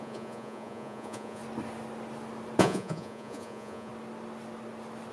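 A metal hand tool knocks sharply once against the golf cart's engine about two and a half seconds in, with two lighter knocks right after and a few small clicks around it. A shop fan hums steadily underneath.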